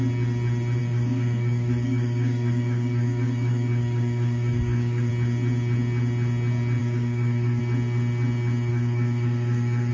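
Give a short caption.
A steady low electrical hum, with fainter steady higher tones over it.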